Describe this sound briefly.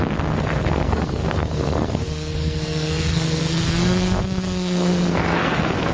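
Quadcopter's electric motors and propellers buzzing steadily, heard from the camera on the craft, the pitch drifting up and down as the throttle is adjusted.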